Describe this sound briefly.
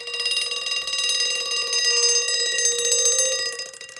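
Westclox Big Ben wind-up alarm clock (1964) ringing its bell alarm continuously. It makes a steady, rapid metallic ring.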